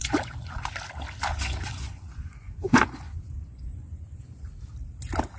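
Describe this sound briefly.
Shallow muddy water splashing and sloshing as children wade through it and grab fish by hand, in irregular splashes.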